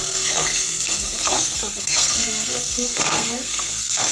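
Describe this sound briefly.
Tomato masala with chole spice sizzling in oil in a kadhai, with a steel spatula stirring and scraping the bottom of the pan.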